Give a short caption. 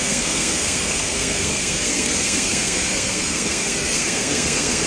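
Steady rain falling, an even hiss.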